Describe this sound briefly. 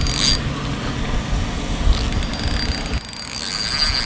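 Fishing reel clicking and buzzing in short bursts as a hooked fish is reeled in.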